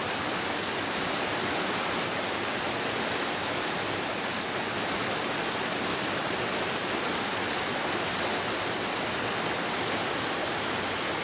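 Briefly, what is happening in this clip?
Steady, unbroken rush of river water pouring over rocky rapids.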